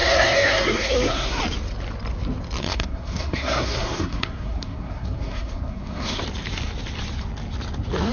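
Tent zipper pulled in three strokes: one at the start, a short one about three and a half seconds in, and one near the end. Each rises and then falls in pitch as the slider speeds up and slows down, over a steady low rumble.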